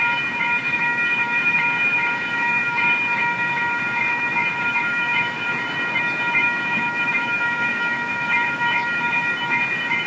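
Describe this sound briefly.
Railroad grade-crossing warning bell ringing continuously with rapid, evenly repeated strokes as the crossing signals flash for an approaching train.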